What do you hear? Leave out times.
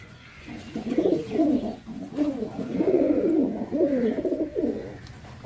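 Domestic fancy pigeons, fantails among them, cooing in repeated low phrases, several overlapping.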